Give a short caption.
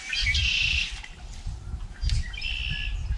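A bird calling in two bouts of high, chirping notes.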